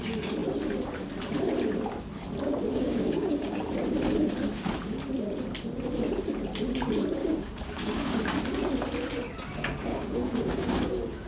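A flock of domestic pigeons cooing, many birds at once, their calls overlapping without a break, with a few brief sharp taps among them.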